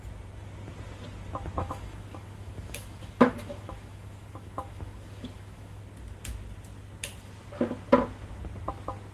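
Small plastic parts clicking and tapping against each other and the wooden tabletop as they are handled and fitted with tweezers: a scattering of short sharp clicks, the loudest about three and seven and a half seconds in, over a faint low hum.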